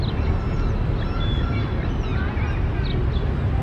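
Outdoor ambience: birds chirping and calling, many short chirps scattered throughout, over a steady low rumble.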